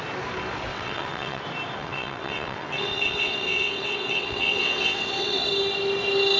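Road traffic from a procession of motorcycles, cars and a bus driving past. About two and a half seconds in, a vehicle horn sounds and is held on one steady note for about four seconds, louder than the traffic.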